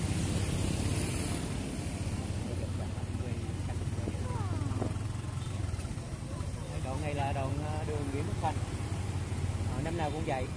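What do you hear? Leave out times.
Street traffic with motorbikes passing and a steady low engine hum.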